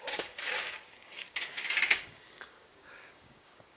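A few short scuffs of footsteps on rough ground in the first half, then quieter.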